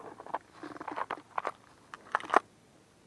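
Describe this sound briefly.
Hands handling a white plastic lure case and a fishing lure: quick clicks, taps and rustles of plastic and metal.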